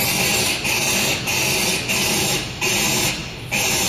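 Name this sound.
barn owl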